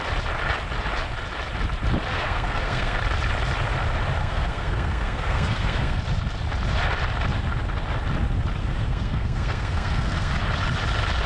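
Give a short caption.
Wind rushing over the body-worn camera's microphone while skiing downhill.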